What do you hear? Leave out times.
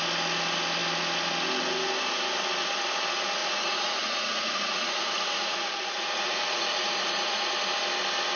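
Cincinnati milling machine running a 3-flute end mill through a roughing cut across the top face of a metal engine cylinder: a steady machining whine of spindle and cutter.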